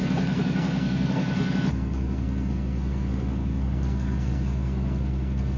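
Motor yacht's engine running steadily under way, a low drone with a constant pitch and a faint high whine over it. The tone of the drone shifts abruptly about one and a half seconds in and the whine stops.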